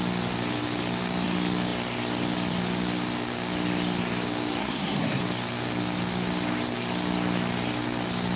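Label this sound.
hum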